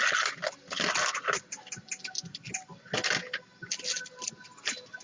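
A plastic gear package rustling as it is opened, and small metal airsoft gearbox gears (Modify 15:1 speed gears) clinking together in a hand, in a string of short, irregular scrapes and clicks.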